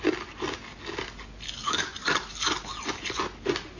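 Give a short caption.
Hard clear ice cubes being bitten and chewed: a continuous run of rapid, sharp crunches and cracks.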